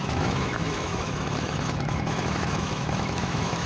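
Suzuki Max 100 motorcycle's two-stroke single-cylinder engine running steadily as the bike is ridden over a dirt track, heard from on the bike.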